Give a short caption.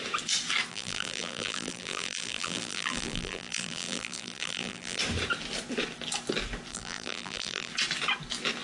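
Close-up chewing and wet lip smacking from people eating rice and chicken with their hands: many short, irregular mouth clicks with a faint steady hum beneath.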